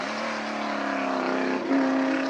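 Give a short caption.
Race cars accelerating hard at full throttle and passing close by, three in turn, the engine note climbing between quick upshifts and dropping as each car goes past.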